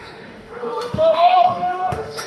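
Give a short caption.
Basketball game in an echoing sports hall: a ball bouncing on the court amid players' and spectators' shouts.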